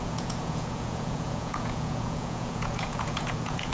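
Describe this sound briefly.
Typing on a computer keyboard: scattered keystrokes.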